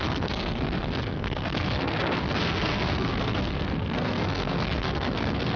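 Heavy mountain wind buffeting the camera's microphone: a loud, unbroken rush of noise, swelling in a stronger gust about halfway through.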